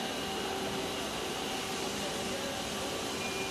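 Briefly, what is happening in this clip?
Nakamura-Tome SC-450LL CNC lathe turning a long steel shaft held in a steady rest: a steady machine hum with several held tones from the spindle and the cutting.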